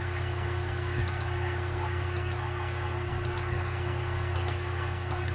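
Computer mouse button clicking: five quick pairs of clicks about a second apart, starting over half a second in, over a faint steady electrical hum.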